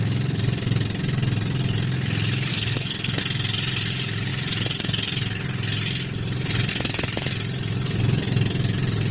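Outrigger pumpboat's engine running steadily while under way, with a rushing hiss rising over it for several seconds in the middle.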